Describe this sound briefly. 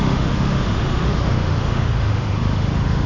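Motor scooter on the move along a road: steady engine and road noise.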